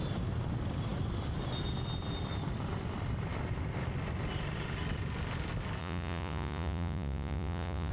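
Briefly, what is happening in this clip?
Steady low rumble of wind on the microphone and road noise from a vehicle driving along a city road, with surrounding traffic mixed in.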